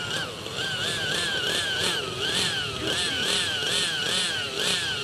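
Align T-Rex 600 RC helicopter's nitro engine running on the ground, its pitch surging up and down over and over, about two and a half times a second, from about half a second in.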